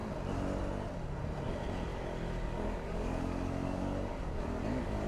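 KTM RC 390's single-cylinder engine running under way, its pitch rising and falling as the throttle opens and closes.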